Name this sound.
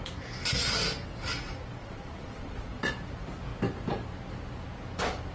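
pot and spoon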